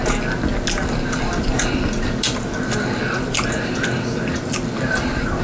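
A person chewing food with the mouth closed: soft, wet mouth clicks and smacks scattered through, with one sharper click about two and a half seconds in.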